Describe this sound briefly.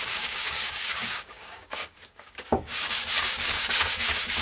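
Sandpaper rubbed by hand in quick back-and-forth strokes along a new oak handle, smoothing the wood.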